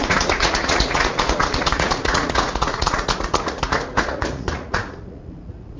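A group of people applauding with many overlapping claps, which die away about five seconds in.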